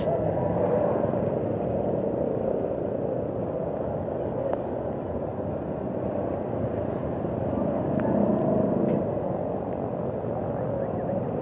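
Street traffic on a wet road: an even, steady rumble of engines and tyres, swelling a little as vehicles pass.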